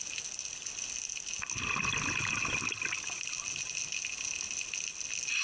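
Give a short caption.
A scuba diver breathing through a regulator underwater, picked up through the camera housing.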